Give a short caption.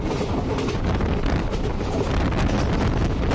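Wind buffeting the microphone at the open window of a moving passenger train, over the steady rumble of the coach running on the track.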